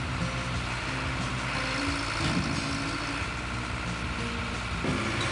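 Diesel engine of a Smalley 363 amphibious dredger running steadily; its note changes abruptly a little over four and a half seconds in.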